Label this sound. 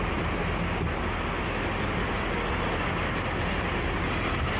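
miniature train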